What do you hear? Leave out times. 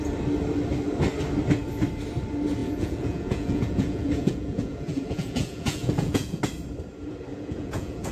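Passenger train running on the rails, a steady rumble and hum with the wheels clicking over rail joints, the clicks thickest in the later part.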